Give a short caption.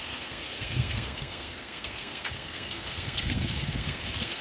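Small hail falling on a glass patio table and balcony: a steady, dense patter of fine ticks.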